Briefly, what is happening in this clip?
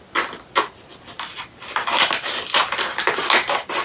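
Plastic pouch crinkling as it is handled, with a few light clicks.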